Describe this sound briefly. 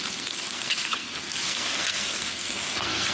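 Freshly chopped radish greens sizzling as they are tipped into hot mustard oil in a kadai, with a few sharp clicks over the steady hiss.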